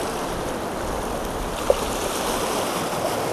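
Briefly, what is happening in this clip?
Sea waves washing and breaking against shore rocks, with strong wind buffeting the microphone in gusts. A few brief, sharp clicks sound through it.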